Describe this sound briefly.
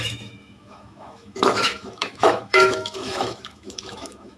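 A metal ladle knocking and clinking against the side of a metal cooking pot as a liquid curry is stirred, in irregular runs of sharp, ringing taps.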